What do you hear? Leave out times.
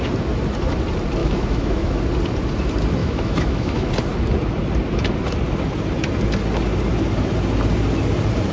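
Car wash equipment running.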